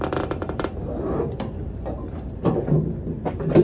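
Folding aluminium RV entry steps being lifted and swung up into the doorway to stow for travel, with a quick run of metallic clicks and rattles at first, then scattered clicks and a few knocks near the end as they settle into place.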